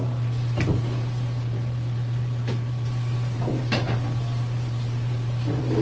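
Steady low hum under a few sharp clicks and taps, four in all with the loudest about three and a half seconds in. The taps come from a knife, plate and cutting board being handled as sashimi slices are laid out, with a soft handling sound near the end.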